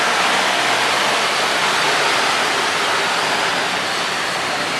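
Boeing 737 Next Generation's CFM56 jet engines at high thrust as it climbs away after lift-off: a steady rushing roar that eases slightly near the end.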